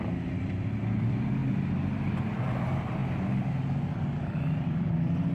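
Several enduro race cars' engines running together as the cars lap a paved oval track, their overlapping engine notes shifting in pitch as they pass.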